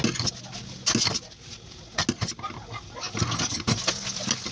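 A metal ladle clinking and scraping against a stainless steel pot as molokhia is stirred and ladled. There are a handful of sharp knocks spread through, over a faint low steady hum.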